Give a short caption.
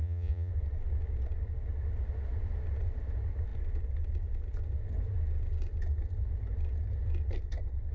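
Steady low rumble of wind buffeting the microphone and tyres running on the road while cycling, with small rattles and clicks now and then.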